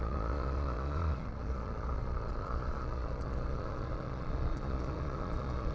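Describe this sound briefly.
Yamaha Lander 250's single-cylinder four-stroke engine running under the rider, heard from a helmet camera.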